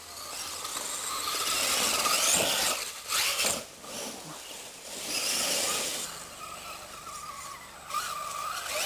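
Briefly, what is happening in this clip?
RC monster truck's motor whining as it is driven hard over dirt, rising and falling in three bursts of throttle over a hiss of tyres and flung dirt.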